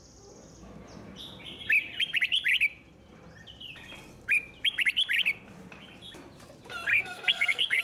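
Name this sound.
bulbul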